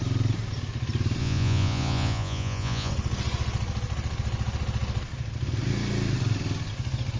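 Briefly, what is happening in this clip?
KTM 390 Duke's single-cylinder four-stroke engine running as the bike is ridden slowly at low throttle, freshly started after a month standing unused.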